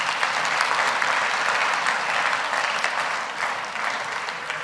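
Audience applauding, dying down near the end.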